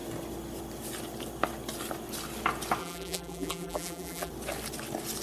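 Wooden spoon stirring flour into water and yeast in a mixing bowl to make bread dough, with many small irregular taps and scrapes of the spoon against the bowl as the wet mixture is worked.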